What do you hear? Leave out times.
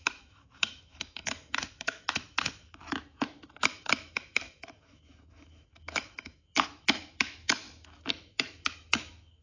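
Hard plastic toy pieces clicking and tapping.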